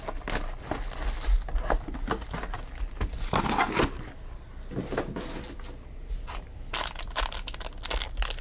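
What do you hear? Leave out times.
Plastic wrapper of a 2017 Topps Inception baseball card pack crinkling and tearing as it is handled and ripped open by hand, in several bursts of crackling.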